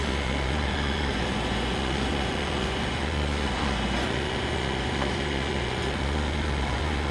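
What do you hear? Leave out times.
XCMG mini excavator running with a steady low hum while its arm digs and lifts soil.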